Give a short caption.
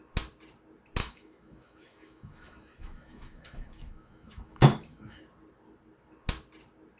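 Oxyhydrogen (HHO) gas igniting again and again in a small piston-and-cylinder test rig.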